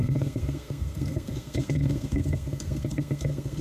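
Irregular soft clicks of a laptop keyboard being typed on, picked up through the podium microphone over a low steady hum.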